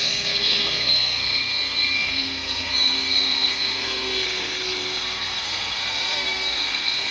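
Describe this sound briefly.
Corded handheld circular saw running and cutting through a sheet of plywood with a steady high motor whine.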